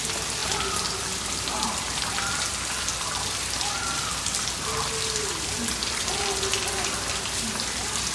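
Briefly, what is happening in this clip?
Steady rain, an even hiss with scattered drop ticks, with faint short sliding tones now and then over it.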